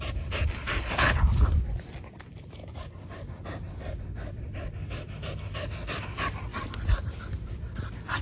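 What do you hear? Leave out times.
Dogs panting close to the microphone as they sniff around, with rustling through grass.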